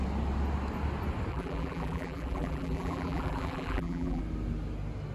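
City street traffic: cars and a bus running on the road, a steady low rumble. About four seconds in it cuts abruptly to quieter street noise.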